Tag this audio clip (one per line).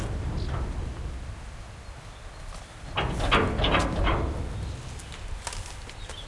brick
fx
metal
sound
strange